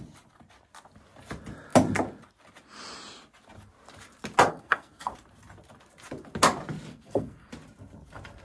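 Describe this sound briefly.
Rubble stones being pulled by hand out of a filled-in stone doorway, knocking and thudding as they come loose and drop.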